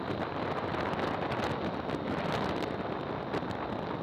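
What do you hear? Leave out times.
Wind rushing over the microphone of a moving motorcycle, a loud steady rush with the engine and road noise mixed in beneath it.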